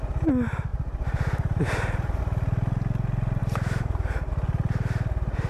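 Motorcycle engine running steadily while riding, with a rapid, low, even exhaust beat.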